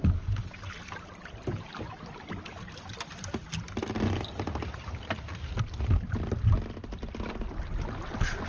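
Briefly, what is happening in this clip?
Kayak paddle strokes and water splashing as a kayak is worked hard through a river obstacle, with several dull thumps scattered through.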